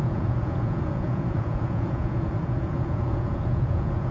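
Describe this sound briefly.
Strong wind buffeting an outdoor webcam microphone: a loud, steady low rumble that surges and eases.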